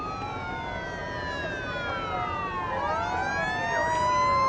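Several fire engine sirens wailing at once, their pitches slowly rising and falling and crossing one another. They grow louder near the end.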